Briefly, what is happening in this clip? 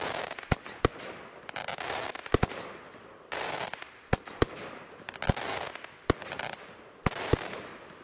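Blackboxx Plan B 30 mm firework cake firing shot after shot.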